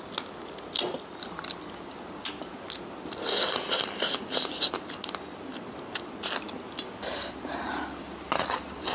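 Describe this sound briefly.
Close-miked chewing and biting of a spicy Thai seafood salad with shellfish and fresh greens, with many short, sharp crunches spread throughout as the mouthfuls are bitten and chewed.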